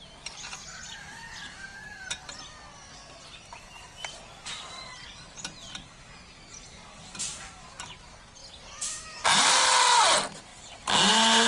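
Corded electric drill boring into a concrete wall in two bursts about nine seconds in, the motor's pitch rising and then falling each time. Faint bird calls before it.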